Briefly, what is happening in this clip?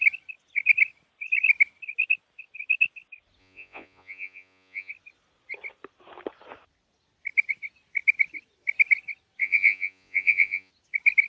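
Female rain quail calling.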